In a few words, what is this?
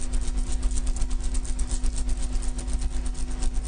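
machine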